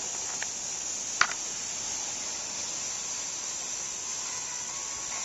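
Steady evening insect chorus, with a single sharp click about a second in.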